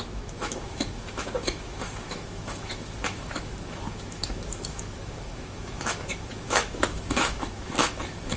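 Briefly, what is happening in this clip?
Close-miked crunching and chewing of crisp raw salad, red cabbage and lettuce, eaten by the spoonful.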